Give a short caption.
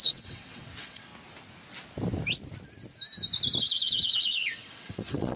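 A pigeon keeper whistles loudly at a flock of gola pigeons in flight, about seven shrill whistles with gaps between them.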